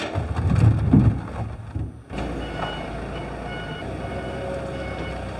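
Heavy thuds for about two seconds, as coconuts are tipped into a steel loader bucket. Then a forklift runs steadily, its reversing alarm giving short beeps.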